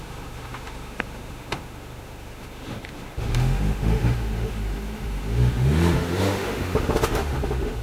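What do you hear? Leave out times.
Mini Cooper S JCW's supercharged four-cylinder engine through a decatted, resonator-delete exhaust, heard from inside the cabin. It runs steadily at low speed.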